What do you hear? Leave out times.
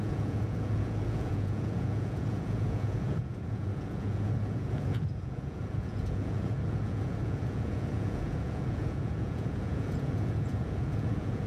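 Car driving at a steady speed: constant road and engine noise with a low drone.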